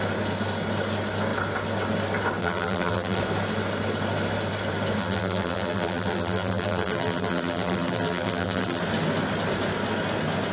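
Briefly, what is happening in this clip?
Pratt & Whitney No. 3 precision bench lathe running under power from an electric motor through a countershaft and flat belts: a steady hum with an even mechanical running noise from the spinning spindle, pulleys and belts.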